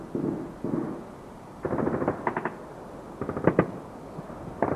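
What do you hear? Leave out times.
Gunfire: scattered single shots and rapid bursts of automatic fire.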